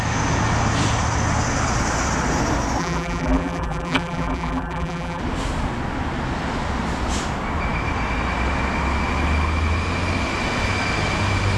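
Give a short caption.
Ride noise from a handlebar-mounted camera on a moving bike in city traffic: a steady rumble of wind and tyres on the wet road.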